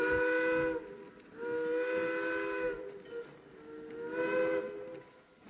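Steam locomotive No. 2023's whistle blown three times, each blast about a second long with short pauses between. Each blast sounds a chord of several tones at once, the sound of a multi-chime whistle.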